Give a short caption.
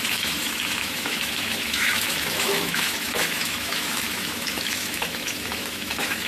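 Jaggery lumps melting in ghee and a little water, sizzling and bubbling in a non-stick pan while a wooden spatula stirs them, with many small crackles and taps throughout.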